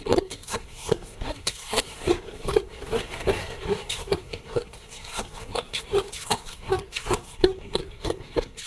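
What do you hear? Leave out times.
Crushed ice being chewed close to a clip-on microphone.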